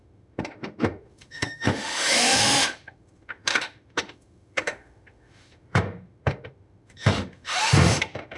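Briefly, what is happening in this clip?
Milwaukee cordless drill driver backing out the three Phillips screws that hold a refrigerator's freezer slide rail.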